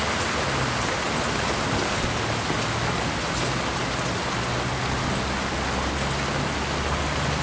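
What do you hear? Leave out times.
Steady rain falling and pattering on surfaces, an even hiss.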